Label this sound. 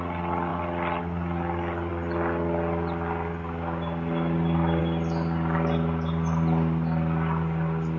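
engine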